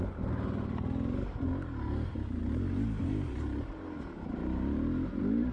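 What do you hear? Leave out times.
Enduro dirt bike engine revving up and down as it is ridden, its pitch rising and falling with the throttle.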